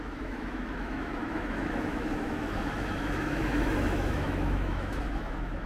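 A car passing close by on the street, its tyre and engine noise swelling to a peak midway and then falling away.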